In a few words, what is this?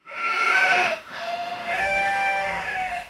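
bleat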